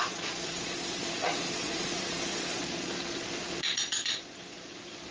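Fish nuggets deep-frying in hot oil in a metal pot, a steady sizzle, while a metal spoon stirs them and knocks against the pot. A quick run of clinks comes about three and a half seconds in, after which the sizzling is quieter.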